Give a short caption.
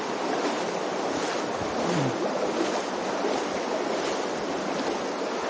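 Steady rush of the Virgin River's shallow water in the canyon.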